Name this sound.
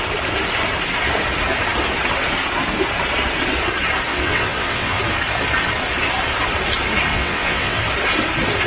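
running water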